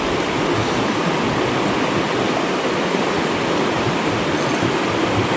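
Mountain creek running high: a steady rush of water pouring over rocks in a riffle.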